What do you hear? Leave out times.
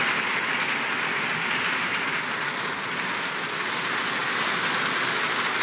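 Heavy rain pouring down onto wet pavement in a downpour: a steady, unbroken hiss of rainfall.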